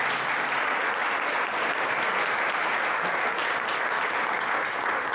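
Audience applauding, a dense patter of many hands clapping, fading slightly near the end.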